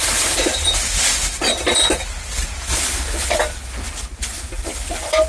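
Dishes and utensils being handled: a handful of separate knocks and clinks, one about two seconds in with a brief metallic ring.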